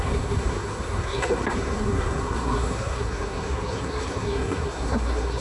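Honey bees buzzing as a steady hum around an open hive, with a few faint clicks as wooden frames and a metal hive tool are handled.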